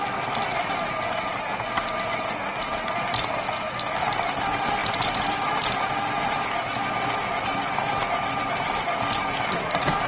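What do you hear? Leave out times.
LEGO Powered Up electric motor running steadily with a constant high whine as it drives a plastic brick conveyor-belt terrain, with scattered light plastic clicks.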